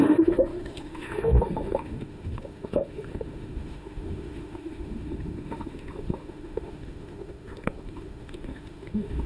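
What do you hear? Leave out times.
Water sloshing and gurgling heard through an underwater camera held just below the sea surface. Several louder, muffled rushes of splashing and bubbling come through.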